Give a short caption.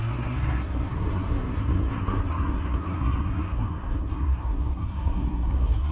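Motorcycle idling at a traffic light.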